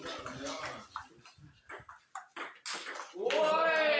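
Table tennis ball clicking off the bats and the table during a rally, with some voices. About three and a half seconds in comes a person's loud, drawn-out shout that falls in pitch.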